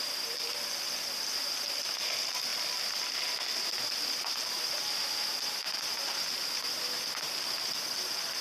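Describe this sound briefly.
Light rain falling: a steady hiss with a few sharp ticks scattered through it.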